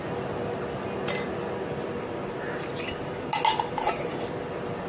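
Kitchen utensils clinking: a steel spoon in a glass bowl of sambar gives a light clink about a second in, then a few louder metallic clinks come about three and a half seconds in as a round steel lid is handled.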